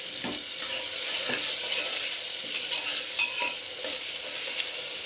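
Chopped onions, tomatoes and green chillies sizzling in hot oil in an aluminium pot, with a metal spoon scraping and clinking against the pot now and then as they are stirred.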